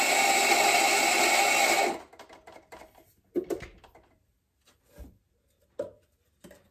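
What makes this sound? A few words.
coffee grinder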